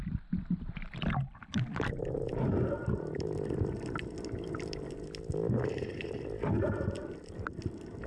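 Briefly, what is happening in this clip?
Water rushing and gurgling over an action camera's waterproof housing as a spearfisher swims underwater.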